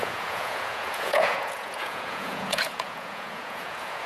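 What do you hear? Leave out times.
Firewood being chopped by hand.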